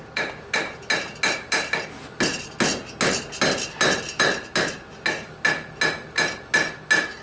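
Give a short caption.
Hand hammer striking a welding-heat steel bar on an anvil, forge welding two scarfed bars into a square corner.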